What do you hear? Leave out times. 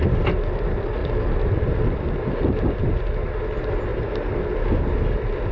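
Wind buffeting the microphone of a bike-mounted action camera while riding on a paved road, with a steady low rumble and hum of road noise.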